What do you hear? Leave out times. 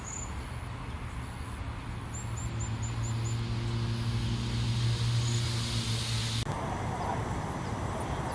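Outdoor traffic rumble from nearby roads.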